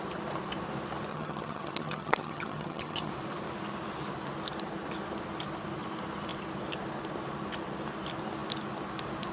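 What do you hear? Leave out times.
A person eating rice and curry by hand.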